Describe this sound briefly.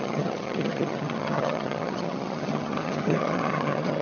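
Helicopter passing, a steady pitched drone over rushing noise.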